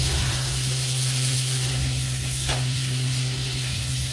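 Shrimp and chicken broth sizzling steadily on a hot Blackstone flat-top griddle and in small cast iron dishes, with a steady low hum underneath.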